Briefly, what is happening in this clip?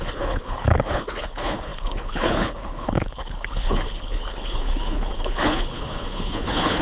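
Hands paddling a surfboard, splashing with each stroke, over a steady rush of water along the board and a low rumble of wind on the microphone.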